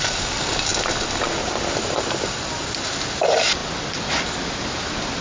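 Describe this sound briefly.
Jackfruit seeds tipped into a hot pan.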